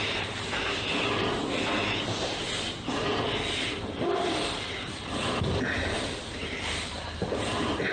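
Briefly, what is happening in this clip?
Heavy breathing and grunting from a lifter doing straight-arm cable pulldowns.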